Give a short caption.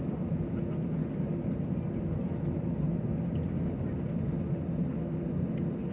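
Jet airliner cabin noise: the engines run with a steady, even rumble heard from inside the cabin, with no rise in pitch or loudness, while the plane waits or taxis just before its takeoff roll.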